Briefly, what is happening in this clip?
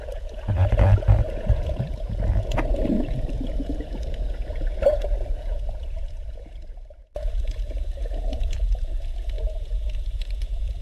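Muffled underwater noise from a submerged camera.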